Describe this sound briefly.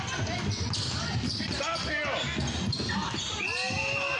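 Basketball game sounds echoing in a large gym: the ball bouncing on the court, sneakers squeaking, and players and spectators calling out.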